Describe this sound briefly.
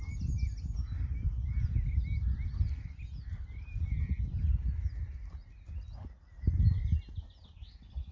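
Small birds singing.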